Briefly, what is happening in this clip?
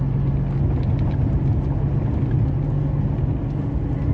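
Truck cab interior while cruising: the diesel engine's steady low hum under a continuous rumble of tyres and road noise.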